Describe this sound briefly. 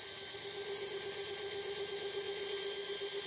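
Kingblue 13 mm keyless-chuck cordless drill running steadily under load, its motor giving a constant whine as a spiral wood auger bit bores into a log.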